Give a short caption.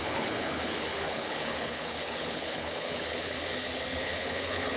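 A pack of two-stroke racing karts running together, a dense, steady mix of many engines.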